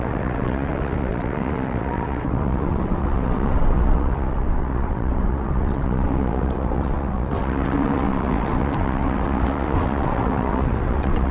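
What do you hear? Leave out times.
Steady rumble of road traffic from freeway overpasses.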